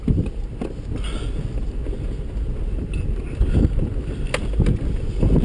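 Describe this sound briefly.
Low rumble of a 4x4 crawling over a rocky trail, heard inside the cabin: the engine and drivetrain running with irregular knocks and jolts as the tyres roll over loose rock, and a little wind on the microphone.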